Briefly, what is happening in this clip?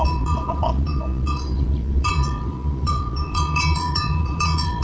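Bells clinking and ringing irregularly, each strike ringing on briefly, as the grazing water buffalo move, over a steady low rumble.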